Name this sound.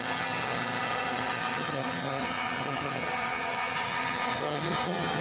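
drone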